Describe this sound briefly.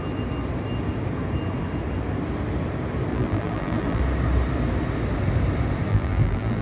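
Steady hum of distant city road traffic.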